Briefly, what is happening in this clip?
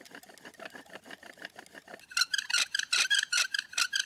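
Bow drill being worked: the wooden spindle rasps against the fireboard with each back-and-forth stroke of the bow.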